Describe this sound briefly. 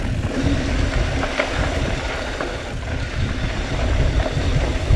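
Wind buffeting the camera microphone over the rumble and rattle of a mountain bike rolling fast down a dry dirt singletrack, with scattered sharp knocks from bumps in the trail.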